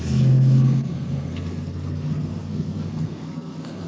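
Steady low hum, a little louder during the first second, with faint room noise over it.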